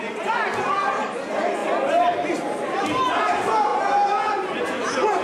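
Many voices talking and calling out over one another at once, indistinct crowd chatter echoing in a large hall.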